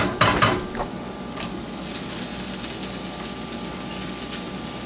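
Homemade cream Alfredo sauce sizzling faintly in a nonstick skillet on low heat, with a few brief scrapes of the silicone spatula near the start.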